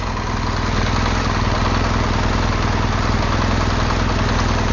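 Adventure motorcycle engine running steadily at low speed under light throttle, growing a little louder over the first second or so.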